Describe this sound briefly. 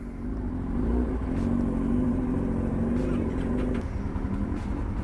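Vehicle engines running steadily.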